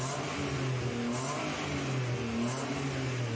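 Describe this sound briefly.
Alfa Romeo 156's 2.5-litre Busso V6 being revved in place, again and again, its pitch rising and falling with each blip of the throttle.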